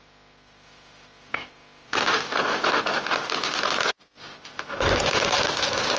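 A plastic zip-top freezer bag crinkling as it is handled, in two spells of about two seconds each with a short pause between.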